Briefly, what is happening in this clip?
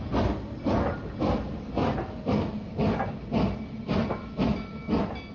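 Reading & Northern 2102, a 4-8-4 steam locomotive, chuffing under steam.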